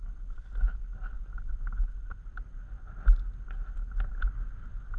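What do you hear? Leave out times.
Mountain bike rolling fast down a rocky dirt singletrack, heard from a helmet-mounted camera: deep wind buffeting on the microphone, tyre and frame rumble with frequent small rattles and clicks over stones, and a steady high buzz.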